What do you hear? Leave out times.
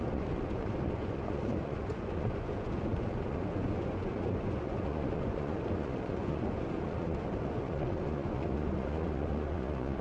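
Steady car-interior road noise while driving on a wet road.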